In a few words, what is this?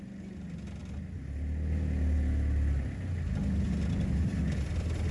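vehicle engine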